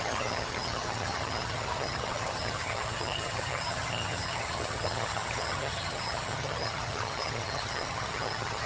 TaoMi River, 桃米里 埔里鎮 - Stream and Birds
Stream and Birds, Bird calls
Zoom H2n MS+XY